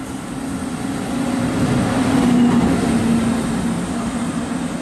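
JR EF64 1000-series electric locomotive running light past at close range: a steady low hum with wheel-on-rail noise that swells to its loudest about two and a half seconds in, then fades as it moves away.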